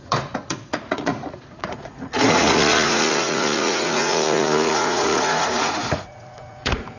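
Cordless power ratchet running steadily for about four seconds, backing out a 10 mm bolt behind the wheel-well liner. Before it come a few light clicks and taps of hands at the bolt, and after it a single sharp click.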